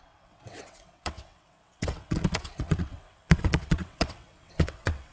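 Computer keyboard typing: quick bursts of keystrokes starting about one and a half seconds in, after a couple of faint clicks.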